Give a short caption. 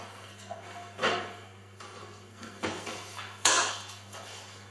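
Equipment flight cases being opened and handled: a series of clunks and clicks from catches, lids and panels.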